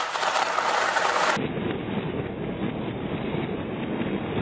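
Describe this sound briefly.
Many marbles rolling down wavy wooden tracks and clattering into plastic toy dump-truck beds, a steady dense rattling.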